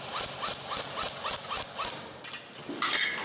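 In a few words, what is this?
airsoft gun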